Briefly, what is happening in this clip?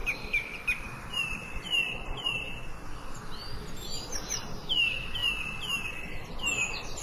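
Songbirds singing in turn, in phrases of quickly repeated high notes and trills, over a steady background hiss.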